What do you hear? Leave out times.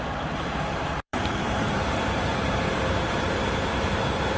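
Fire apparatus diesel engines running steadily, with a low drone and faint steady whines over it.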